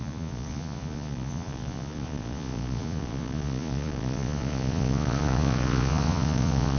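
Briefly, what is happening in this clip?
Road vehicles passing.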